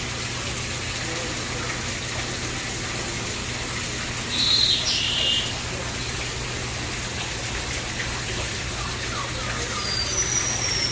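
Steady rush of running water under a low hum, with a bird's short high call about four and a half seconds in and a long high whistled note near the end, from birds in a free-flight aviary.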